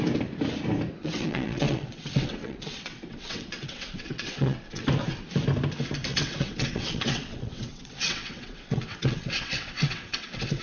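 A cable rubbing and scraping as it is pushed by hand through an opening into a wall box, with irregular rustles and small knocks.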